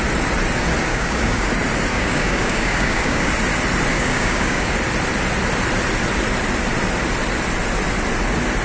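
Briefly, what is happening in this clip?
Steady, loud road noise of a vehicle driving through a road tunnel, heard from inside the cab: engine and tyre noise with a deep low rumble, with a truck running just ahead.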